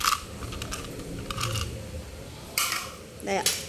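Four brief, sharp clicks and rattles of a telescopic fishing rod's tip being handled: its clear plastic tip cap and metal line guides knocking together.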